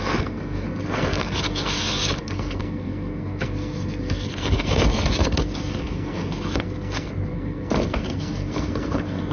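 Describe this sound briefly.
Kraft paper mailer bag being handled and opened.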